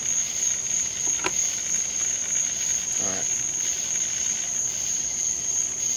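Crickets trilling steadily in one unbroken high note. A single click comes about a second in, and a brief whine that rises and falls comes about halfway through.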